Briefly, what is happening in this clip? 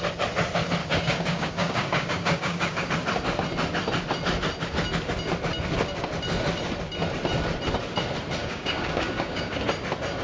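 Narrow-gauge steam train running past close by, its carriages clattering over the rail joints.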